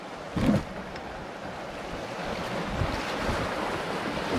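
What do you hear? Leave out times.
Whitewater rushing around an open canoe running a rapid, with wind buffeting the microphone and paddle strokes splashing.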